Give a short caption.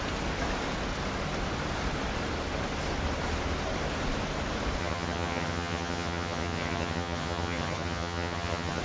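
Steady rain falling.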